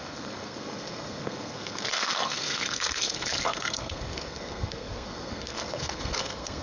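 Landing net swept through shallow pond water, splashing and sloshing. The splashing starts about one and a half seconds in and lasts a couple of seconds, and a shorter run of splashes comes later.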